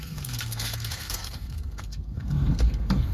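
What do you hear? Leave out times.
Car driving: steady engine and road rumble with scattered light clicks.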